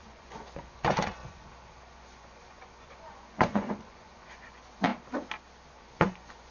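A few short knocks and clatters of household objects being handled close by, in four quick clusters a second or two apart, over a low steady hum.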